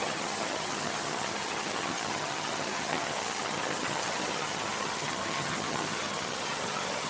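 Steady rushing of a waterfall spilling over rocks close by.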